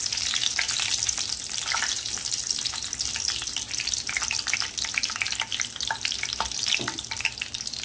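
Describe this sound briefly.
Whole spices (cardamom, cinnamon, bay leaves, cloves, star anise) sizzling in hot oil in a nonstick kadhai, a steady sizzle full of fine crackles.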